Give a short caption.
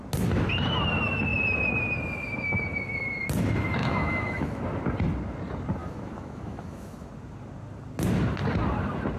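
Aerial firework shells bursting: four loud booms.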